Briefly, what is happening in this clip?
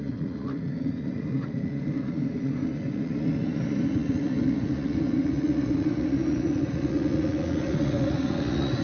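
JetCat model jet turbine starting up: a loud low rumble as it lights.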